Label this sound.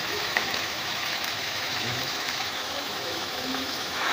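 frying food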